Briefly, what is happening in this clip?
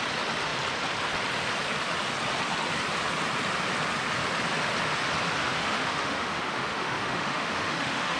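Rapids and a small waterfall rushing over bare rock: a steady, unbroken rush of water.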